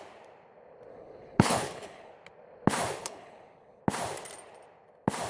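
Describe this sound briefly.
Steady gunfire on a shooting range.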